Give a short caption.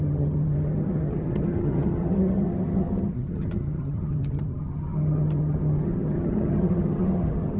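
VW Golf GTI TCR's turbocharged four-cylinder engine pulling hard under full throttle, heard from inside the car. The pitch climbs steadily and drops sharply at each upshift, several times.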